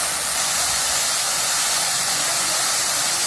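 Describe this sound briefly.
Water jetting high into the air from a burst pipe in the road, a steady, unbroken rush of spray falling back onto the wet tarmac.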